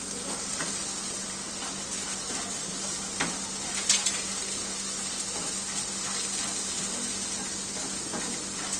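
Onion, tomato and roasted chana dal sizzling steadily in a frying pan over a high flame, while a wooden spatula stirs and scrapes through them with scattered clicks against the pan, the loudest a little after three and a half seconds in.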